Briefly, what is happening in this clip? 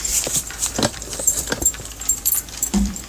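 Handling noise of a phone carried against the body.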